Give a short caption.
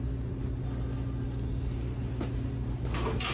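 Steady low machine hum.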